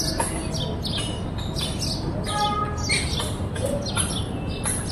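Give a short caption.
Rose-ringed parakeet calling.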